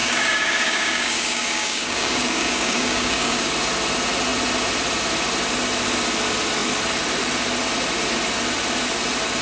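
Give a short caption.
Electric abrasive machine running steadily, with a workpiece rubbing against it in the cutler's trade.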